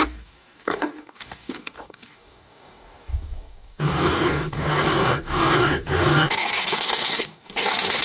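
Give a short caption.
Hand woodworking on wooden tanto fittings: a blade scraping and cutting into the wood, knocks, and runs of rapid rubbing and sawing strokes.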